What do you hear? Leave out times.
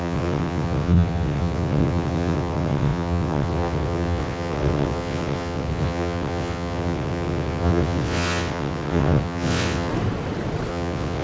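A small boat's outboard motor running steadily under heavy wind on the microphone, with waves and splashing water all around.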